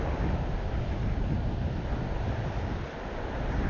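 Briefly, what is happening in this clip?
Wind buffeting the microphone in irregular gusts as the bicycle rides along, over a steady rushing noise.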